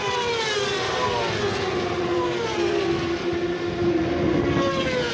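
Racing superbikes at full throttle passing by on the straight, each engine's note falling in pitch as it goes past: once at the start and again about four and a half seconds in. A steady engine note from other bikes runs underneath.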